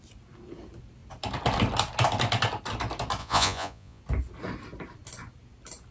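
Typing on a computer keyboard: a fast run of key clicks for about two seconds, then scattered single keystrokes.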